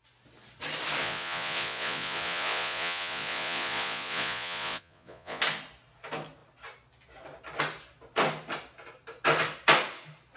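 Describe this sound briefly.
The plastic front paper tray and top cover of a Canon PRO-300 photo printer being pulled out and opened by hand: a string of about ten sharp clicks and knocks.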